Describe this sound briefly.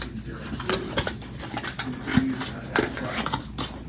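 A puzzle cube and its small cardboard box being handled and pulled apart: scattered light scrapes, rustles and clicks.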